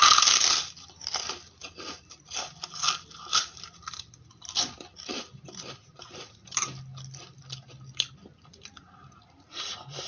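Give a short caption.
Close-miked eating sounds: fingers squishing rice and rajma curry against a steel plate, and chewing with small wet clicks.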